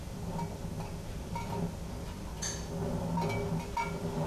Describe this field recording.
Rain and wind heard through my kitchen geyser.